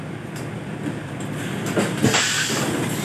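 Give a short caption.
PET bottle blow moulding machine cycling.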